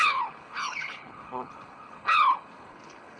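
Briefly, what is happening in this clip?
Gulls and Canada geese calling at a feeding flock: a few single calls.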